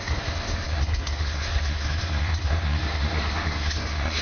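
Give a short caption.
Diesel locomotives, an EMD GP60 among them, rolling slowly past with their engines running as a steady low drone. Wheels click over rail joints throughout, and a thin high wheel squeal wavers in and out.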